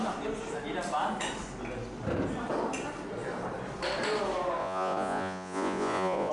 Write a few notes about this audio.
trattoria celentano, spaghetti carbonara, re-opening after renovation. prices are still ok.